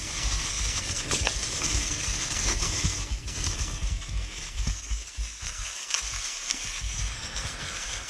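Mountain bike tyres rolling fast over dry leaves and dirt, with a jittery low rumble of wind and trail vibration on the camera microphone. The noise eases in the second half as the bike slows.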